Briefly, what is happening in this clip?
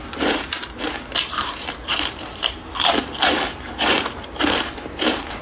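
Loud, close-up crunching and chewing of crisp, seasoned fried instant-noodle pieces: runs of sharp crunches with short pauses between bites.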